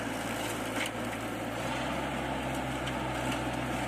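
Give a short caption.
Baroness LM320AF ride-on four-wheel-drive front-deck mower running steadily while its deck cuts through tall grass.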